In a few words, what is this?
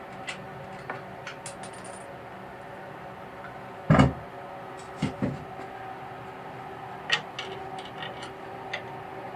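knock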